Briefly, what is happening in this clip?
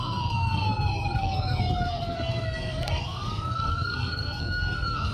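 Two emergency siren sounds play at once inside a moving car. A slow wail rises quickly, holds.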